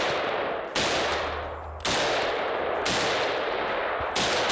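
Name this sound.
rifle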